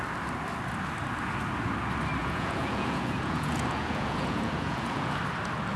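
Dartmoor pony foal cropping short grass, with a few faint tearing clicks, over a steady rushing noise that could be wind.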